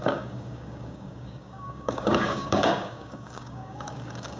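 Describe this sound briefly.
Cellophane shrink-wrap on a CD case crinkling and tearing as it is handled and peeled off, in irregular crackles with a few sharp, loud snaps.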